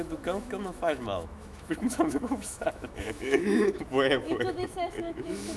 ESAD, Caldas da Rainha, Portugal - Students conversation
Recorded with a Zoom H4. In this clip you can hear the sounds of students talking at ESAD (Escola Superior de Artes e Design), at Caldas da Rainha. This school is surrounded by a lot of trees and nature. The recording took place at a balcony, in the afternoon of a cloudy day.